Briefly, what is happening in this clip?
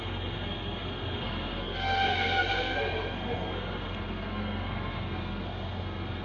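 Steady rumble of road traffic and heavy machinery.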